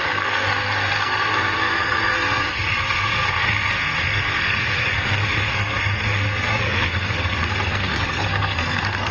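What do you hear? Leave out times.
Supercharged alcohol-burning 540ci engine of a flatbottom drag boat running at low speed, heard from on board.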